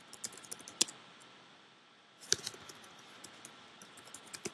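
Keystrokes on a computer keyboard, typed in short irregular runs, with two harder key strikes about a second and two and a half seconds in.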